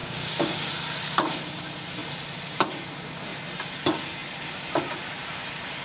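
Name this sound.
frying pan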